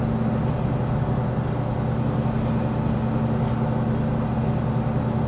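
Steady low hum with a faint even hiss, unchanging throughout, with no distinct events.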